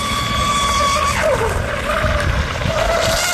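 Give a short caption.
Electric RC tunnel-hull boat running at speed on its de-tongued, sharpened propeller: a high motor whine that rises and falls in pitch with the throttle, with the hiss of the hull and spray. It comes loudest in four passes, its pitch dropping each time it goes by.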